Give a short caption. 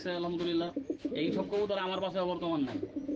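Domestic pigeons cooing, with coos following one another almost without a break.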